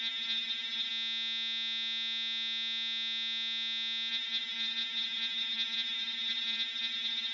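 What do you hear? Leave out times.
Edwards Integrity fire alarm horn strobe sounding a steady, unbroken buzzy horn tone, set to continuous rather than a pulsed pattern.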